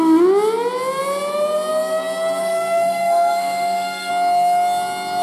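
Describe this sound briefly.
Federal Signal Thunderbolt 1000 warning siren, blower running, sounding the attack signal.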